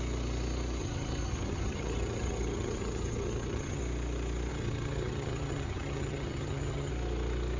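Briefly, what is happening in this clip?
Wood-Mizer LX25 portable band sawmill's gas engine running steadily under load as the band blade cuts a board from a log.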